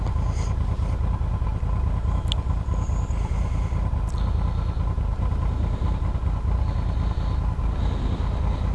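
Honda VFR800's V4 engine idling steadily through its stock exhaust, heard from a microphone mounted right by the exhaust, just after starting.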